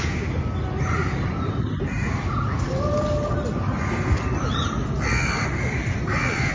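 Crows cawing repeatedly, short harsh calls about once a second, over a steady low rumble.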